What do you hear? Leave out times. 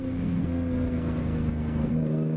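Infiniti G35 coupe's 3.5-litre V6 running with no exhaust system fitted, heard from inside the cabin.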